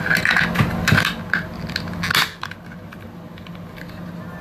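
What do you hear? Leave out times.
Hard clear plastic toy train handled in the hands: a run of quick plastic clicks and taps as fingers press and grip the body.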